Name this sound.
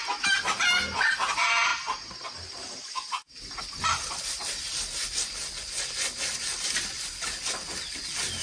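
chicken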